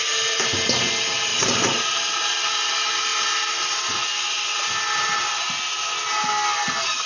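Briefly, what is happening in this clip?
Steady rush of water running from a garden hose into a stainless-steel sink, with scattered knocks and splashes as raw pork is handled and washed under it.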